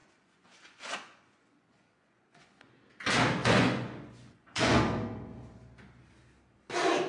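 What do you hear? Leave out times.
Washer and dryer lids and doors being handled and shut: faint knocks and rustling of clothes.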